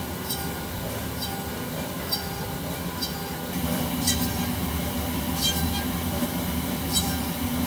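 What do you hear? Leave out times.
Automatic drilling machine boring string holes in a badminton racket frame.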